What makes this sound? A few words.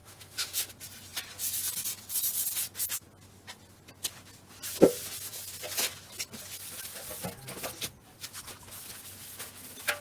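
sandpaper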